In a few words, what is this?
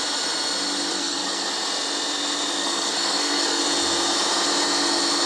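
milling machine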